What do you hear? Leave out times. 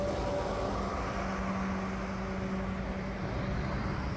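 Heavy trucks driving past on a town street.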